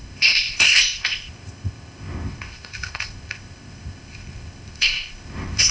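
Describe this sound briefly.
Small metal clicks and scrapes from a Glock front-sight tool turning the front sight screw out of a Walther PDP pistol slide.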